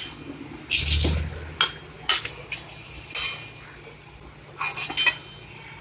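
Metal spatula clinking and scraping against a metal kadai and a steel plate while fried kachoris are lifted out of the oil: several scattered clinks, with a longer scrape about a second in.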